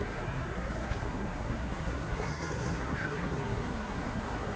Bord du lac d'Aix les Bains, Tresserve, France - Plage du Lido
Le temps est gris, au bord du chemin lacustre réservé aux piétons et cyclistes près de la plage du Lido, bruit de la ventilation du restaurant bar, quelques baigneurs, les passants et la circulation sur la route voisine.